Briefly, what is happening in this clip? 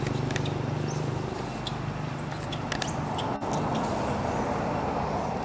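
Steady low hum of a running motor vehicle.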